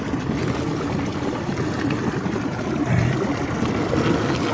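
Spring water running and trickling steadily close to the microphone, with a short low vocal sound from the man about two and a half seconds in.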